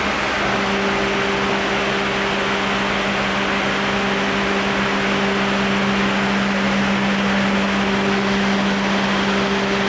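Electric motor and pump of a hydraulic power pack running with a steady hum over a background hiss while a scissor lift table is raised; a higher tone joins the hum about a second in.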